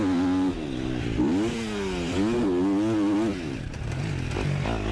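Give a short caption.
KTM motocross bike's engine revving hard through the gears on a track lap, its pitch climbing and falling again and again.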